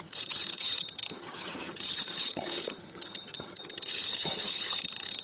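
Spinning reel being cranked to retrieve a lure: a fine mechanical whirring of its gears with a faint high whine, in spells with a short pause about two and a half seconds in.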